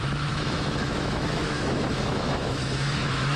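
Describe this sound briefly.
Arctic Cat mountain snowmobile engine running hard while riding through deep powder, its pitch rising and falling with the throttle. The engine is loud throughout.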